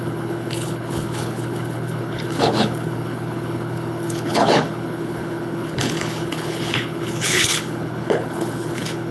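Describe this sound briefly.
Chef's knife cutting raw venison steak into cubes on a plastic cutting board: about ten irregularly spaced cuts and knocks of the blade on the board, with a couple of longer scraping sounds, over a steady low hum.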